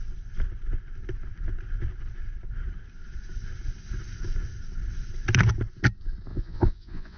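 Graziella folding bicycle rattling and rumbling down a wet, muddy trail, tyres running over mud and bumps with a steady rush of noise on the camera's microphone. Sharp knocks from the bike jolting over bumps stand out about five seconds in and again near the end.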